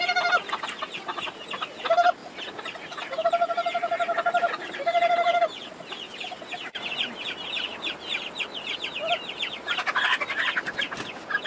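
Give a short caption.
Chickens feeding from baskets of rice.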